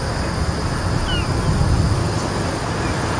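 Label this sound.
outdoor ambience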